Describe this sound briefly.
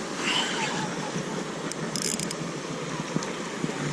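Steady wind noise on the microphone.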